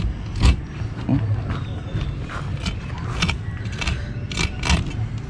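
Large kitchen knife cutting a small barracuda lengthwise on a plastic cutting board: a run of short, sharp clicks and scrapes as the blade works through the fish and knocks the board. A steady low hum runs underneath.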